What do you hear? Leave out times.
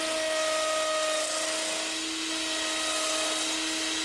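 Router on a homemade router-lathe copier running steadily with a high whine, cutting a turning hardwood stick. The level dips briefly a few times.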